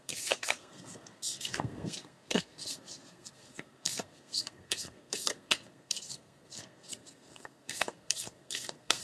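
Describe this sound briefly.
A deck of oracle cards being shuffled by hand, hand to hand.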